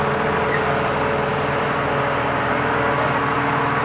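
Tractor-drawn air blast orchard sprayer running steadily while spraying: the rush of its fan with a steady hum from the machinery underneath.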